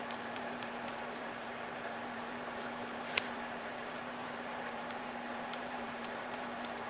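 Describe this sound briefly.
Steady hiss with a low hum from a Galaxy DX959B CB radio's speaker, with talkback switched on. Faint light clicks come now and then.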